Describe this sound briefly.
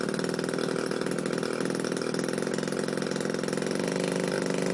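Engine of a radio-controlled Top Flite P-40 Warhawk scale model running with its propeller spinning. It runs low and a little unevenly.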